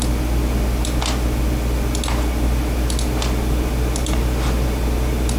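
Computer mouse clicking: about a dozen short, sharp clicks at irregular moments, some close together in pairs, over a low steady hum.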